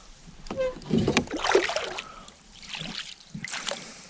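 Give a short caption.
Water splashing and sloshing in several short bursts: a hooked bass thrashing at the surface beside a kayak as a landing net is dipped in.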